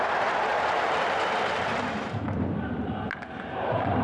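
Stadium crowd clapping and cheering that dies down. About three seconds in comes a single sharp crack of a baseball bat hitting a pitch, the loudest sound, and the crowd noise swells again just after.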